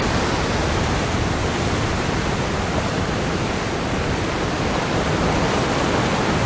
Sound of the waves
Zoom H6 +Rode NT4